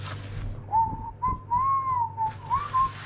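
A person whistling a short tune of several clear notes with slides between them, starting about a second in. Before the whistling, a brief rustle of a paper towel wiping a knife.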